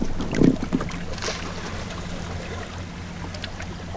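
Small waves lapping and splashing against a plastic kayak hull as it drifts in the current, uneven and constantly rising and falling, with a faint steady hum underneath.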